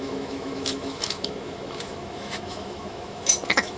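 Small metal hand tools and exhaust hardware being handled: scattered light clicks and clinks, with a louder cluster of sharp metallic clicks about three and a half seconds in. A faint steady hum sits underneath for the first second.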